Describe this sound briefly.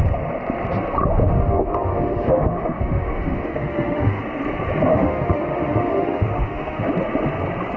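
Water sloshing and bubbling around an underwater camera, heard muffled and rumbling with constant small surges.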